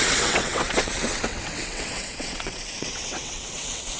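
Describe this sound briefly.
Small 15-gram gold glitter fountain (Nico Goldglitzerfontäne) going off.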